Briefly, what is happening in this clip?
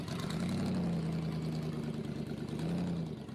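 Loud sports car engine running and revving.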